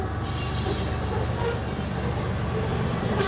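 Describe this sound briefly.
BNSF diesel locomotive's air horn sounding the grade-crossing signal.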